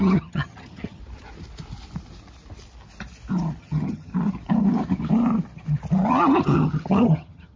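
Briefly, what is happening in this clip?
Two Jack Russell terriers play-wrestling: panting and scuffling.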